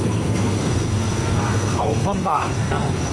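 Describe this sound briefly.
Passenger train running on the rails, heard through an open carriage window.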